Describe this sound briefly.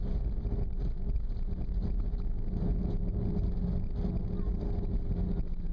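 Cabin noise of an Airbus airliner rolling out on the runway just after touchdown, ground spoilers up: a steady low rumble of engines, wheels and airflow with a faint humming tone.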